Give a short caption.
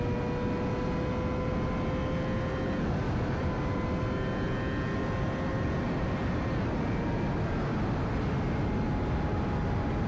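Sportbike engine pulling steadily up in pitch.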